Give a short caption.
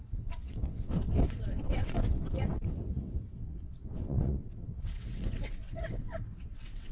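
Wind buffeting the microphone in uneven gusts, with scraping and knocking from handling throughout.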